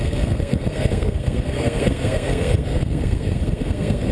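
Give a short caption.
Loud, steady wind rumble buffeting an action camera's microphone on a tank-mounted suction mount while riding a BMW K1600GTL, with the bike's inline-six engine and road noise running underneath.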